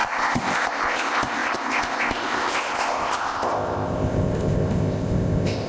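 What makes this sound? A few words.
applause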